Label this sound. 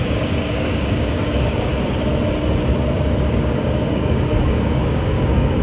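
tram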